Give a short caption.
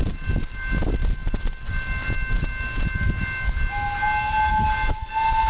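Thomas the Tank Engine locomotive approaching with a low, uneven rumble.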